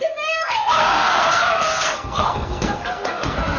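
Several people yelling and screaming at once. A short yell swells into one loud, sustained outburst lasting over a second, followed by a run of low thuds.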